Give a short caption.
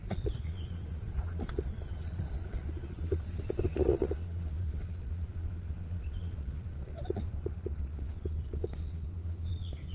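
Macaque chewing and smacking on a ripe mango close to the microphone: scattered wet clicks and smacks.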